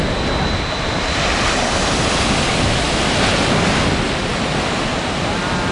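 Waves breaking and washing in a surf wave pool, with wind buffeting the microphone. The hiss of the water swells about one and a half seconds in and eases off about four seconds in.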